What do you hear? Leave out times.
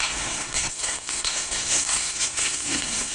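Sliced onions sizzling steadily in hot groundnut oil in a stainless steel kadai, with several sharp clicks and scrapes of a metal spatula against the pan as they are stirred.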